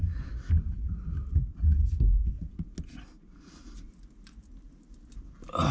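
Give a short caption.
A steel pipe wrench being fitted and worked on a corroded iron pipe fitting: clicks, knocks and scraping of metal jaws on pipe, with handling noise.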